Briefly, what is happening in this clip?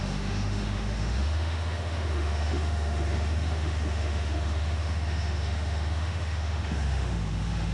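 Diesel engine of a small construction machine running hard, its pitch dropping and climbing again several times as the load and throttle change.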